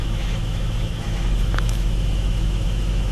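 Steady low rumble of engine and tyre noise inside a pickup truck's cab while cruising on a paved highway, with one short high click a little past one and a half seconds in.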